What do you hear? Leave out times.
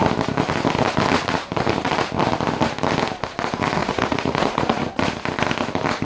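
A string of firecrackers going off, a dense run of rapid, irregular crackling pops.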